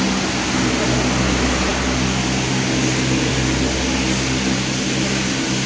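Cable car running: a steady low mechanical hum with several unchanging tones.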